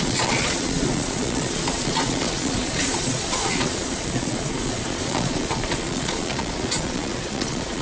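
Green chillies and a wet spice paste sizzling in hot oil in a kadhai, stirred with a perforated metal spatula that gives a few light clicks against the pan.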